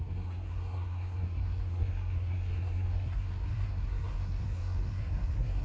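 Narrowboat's diesel engine running steadily, an even low drone.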